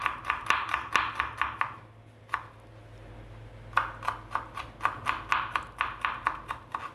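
Kitchen knife rapidly mincing garlic on a wooden cutting board: quick knocks of the blade on the board, about five or six a second. The chopping pauses for about two seconds partway through, then resumes.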